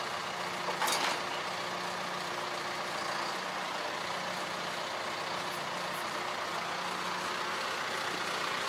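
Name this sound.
tractor engine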